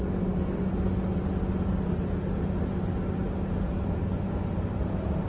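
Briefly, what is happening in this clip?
Cummins ISL9 diesel engine of a 2013 Gillig BRT transit bus running under way, heard inside the passenger cabin as a steady low drone mixed with road and body rumble.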